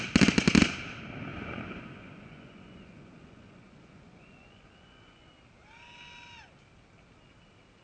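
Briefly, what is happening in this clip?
A firework shell bursting with a sharp bang.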